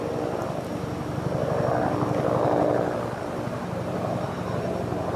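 Bell UH-1 Huey helicopter flying over, a steady rotor and engine sound that swells about two and a half seconds in, eases off, then swells again near the end.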